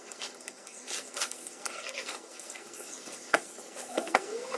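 Light clicks and metal taps as a BMW E30 333i alternator's housing and rotor are handled and fitted together by hand, with two sharper clicks near the end and a faint squeak.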